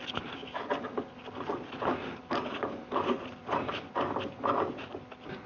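Wing nut being hand-turned down the threaded rod of a transmission spring compressor, a light scraping rasp repeating about twice a second as the tool is tightened on a 4L60e case.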